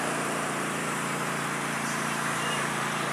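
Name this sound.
engine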